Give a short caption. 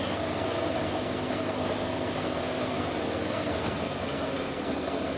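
Tractor-driven wheat thresher running steadily at working speed, a continuous loud mechanical drone of its drum and the tractor engine driving it.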